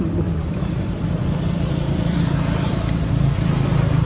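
A motor running steadily, a low drone that grows slightly louder toward the end.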